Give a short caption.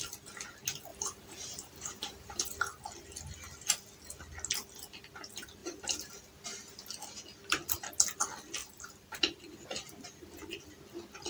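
Close-miked chewing and wet mouth sounds of a person eating tandoori chicken by hand, with irregular smacks and crackly clicks as the meat is bitten, chewed and pulled apart with the fingers.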